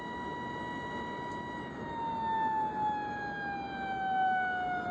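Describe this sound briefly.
Emergency vehicle siren on a slow, irregular wail.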